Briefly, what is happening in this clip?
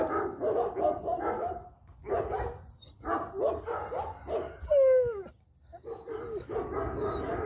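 Several dogs whining and barking in short, repeated bouts, with a few sliding yelps.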